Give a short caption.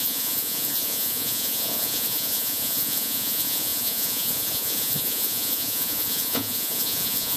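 Steady rushing hiss of water running through a sewer pipe, heard close up.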